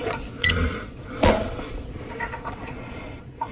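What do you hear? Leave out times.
Espresso machine's pump humming steadily as the shot ends.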